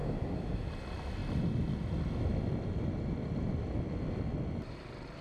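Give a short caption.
Motorcycle riding along a road at speed: its engine running under heavy wind rush on the microphone.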